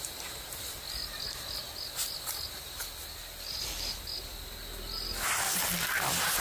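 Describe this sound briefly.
Insects, crickets by the sound of it, chirping faintly in a regular high pulse, with a steady high insect whine behind them.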